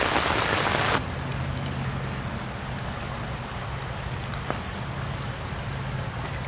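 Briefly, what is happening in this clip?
Rainwater running down a small hand-dug trench and spilling over a little waterfall, a steady splashing hiss.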